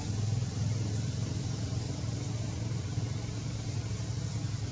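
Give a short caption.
An engine running steadily with a low, even hum that does not rise or fall.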